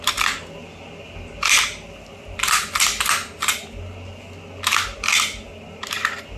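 Slide of a WE T-Rex Hi-Capa 5.1 airsoft gas blowback pistol racked by hand against its new, stiffer 150% recoil spring: about nine sharp mechanical clacks, some in quick pairs as the slide goes back and snaps forward.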